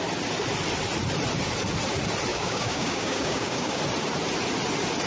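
Heavy typhoon rain with strong wind: a steady, even rushing hiss.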